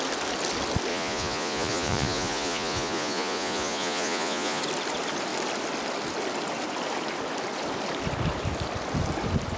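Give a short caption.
River water running steadily, a constant even rush of flowing water.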